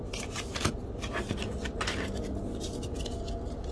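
2020 Donruss football trading cards being slid off one another by hand as the stack is flipped through: an irregular run of faint, short flicks and scrapes of card stock rubbing on card stock.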